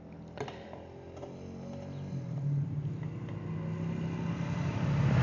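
A low, steady engine hum growing steadily louder through the second half, like a motor vehicle approaching. A light click about half a second in.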